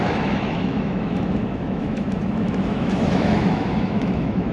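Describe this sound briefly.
Car cabin sound while driving: a steady low engine hum with road and tyre noise.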